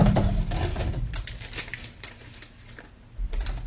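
Rustling and small, quick clicks of a packet of biscuit sticks being handled with gloved hands, busiest in the first second, with another short flurry about three and a half seconds in.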